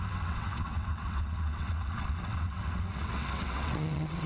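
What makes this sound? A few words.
race car engine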